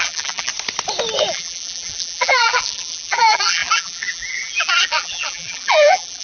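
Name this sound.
child laughter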